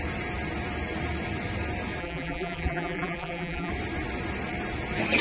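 Steady low hum and hiss of an ATM standing by during a withdrawal, with a faint steady tone. A short burst of mechanical noise comes near the end.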